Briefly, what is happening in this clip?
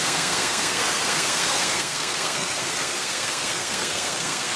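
Waterfall: water falling and splashing into a pool in a steady, bright, even rush. It grows slightly louder.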